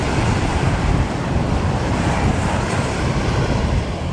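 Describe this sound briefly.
Small ocean waves breaking and washing up a sandy beach.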